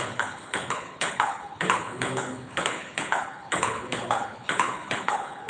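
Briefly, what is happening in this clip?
Celluloid-type table tennis balls clicking off rubber paddles and bouncing on the table in a fast multiball forehand drill.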